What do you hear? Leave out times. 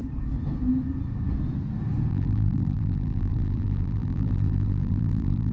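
Diesel railcar running on the line, with its engine hum and the rumble of the wheels on the rails heard from inside the car.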